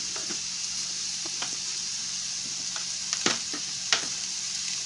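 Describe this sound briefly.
Lamb tenderloins sizzling steadily in curry-seasoned oil in a stainless steel frying pan, with a fork clicking against the pan now and then as the meat is turned.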